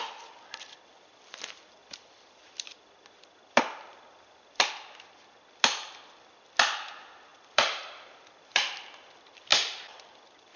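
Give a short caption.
Hatchet chopping wood.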